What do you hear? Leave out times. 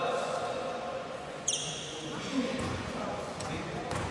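Indoor basketball game: a ball bouncing on a hardwood court, sneakers squeaking on the floor, and players' and onlookers' voices echoing in the gym.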